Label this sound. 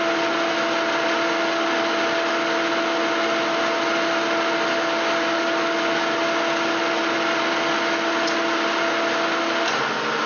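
lathe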